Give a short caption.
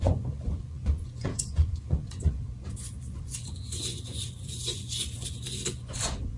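Small plastic digging tool scratching, picking and tapping at a crumbly sand-filled dig bar, in scattered short scrapes and clicks.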